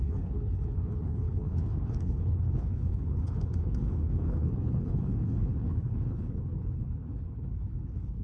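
Airbus A320 cabin noise during touchdown and landing roll: a loud, steady low rumble of engines and wheels on the runway, with a few faint clicks and rattles about two to four seconds in. The rumble eases off over the last few seconds as the jet slows.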